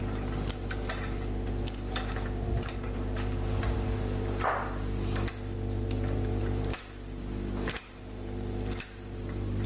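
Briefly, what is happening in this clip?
Irregular clicks and clinks of metal lamp parts being handled and twisted apart: the pull-chain socket, its swinging ball chain and the metal stem. A steady low hum runs underneath.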